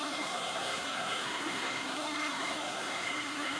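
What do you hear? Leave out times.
Hoover Help Mate vacuum cleaner running on carpet, with a steady high whine over the rush of air.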